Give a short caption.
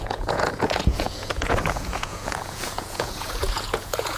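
Pool salt being sprinkled by hand from a 40-pound bag into pool water.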